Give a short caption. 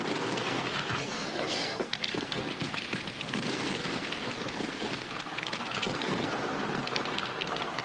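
Fireworks crackling and hissing in a dense, continuous crackle.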